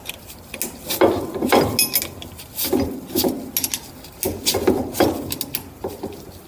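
A steel hex key turning in socket-head bolts as they are tightened down on a metal lathe compound's clamping ring. It makes irregular light metallic clicks and clinks, a few to a second.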